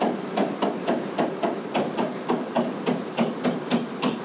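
Soft, steady ticking like a clock, about four ticks a second, each with a low note under it: a ticking beat in the background.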